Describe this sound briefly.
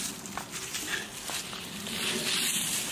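Loose soil being scraped and patted by hand around the base of a buried plastic cone, with rustling and scattered light clicks.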